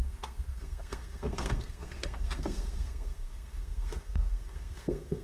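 Handling noise from a camera carried by hand while someone walks out through a doorway: a sharp click right at the start, a steady low rumble, and scattered soft knocks and steps, with a short cluster of knocks near the end.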